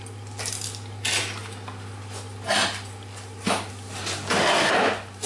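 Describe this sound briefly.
Metal tools clinking on a workbench: several light clicks and taps.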